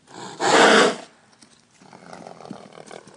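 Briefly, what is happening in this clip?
Horses snorting and blowing: a few short, breathy blasts.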